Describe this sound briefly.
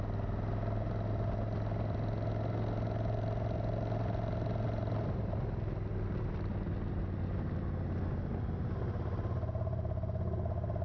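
Suzuki Intruder 1400's 1360 cc V-twin engine running at a steady cruise, with a rush of wind and road noise.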